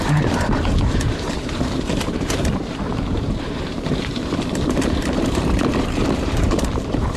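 Specialized Chisel mountain bike rolling over a rough macadam stone road: tyres crunching and the bike rattling with irregular clicks, and a couple of sharper knocks about five and a half seconds in. Wind rumbles on the microphone.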